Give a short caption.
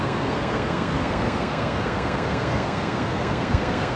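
Steady wash of sea surf.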